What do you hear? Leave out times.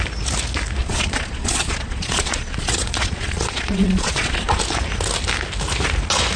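Footsteps crunching and scuffing along a gravel and paved towpath as a small group walks into a concrete underpass, over a steady low rumble.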